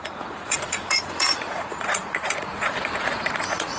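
Small metallic clicks and clinks of a brush cutter blade's retaining nut being spun off its threaded shaft by hand, with the steel blade and cup washer knocking against the gearhead. A few sharper, ringing clinks fall in the first second and a half.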